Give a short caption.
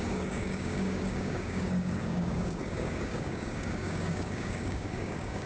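Motorcycle under way in traffic: wind rushing over the microphone and road noise.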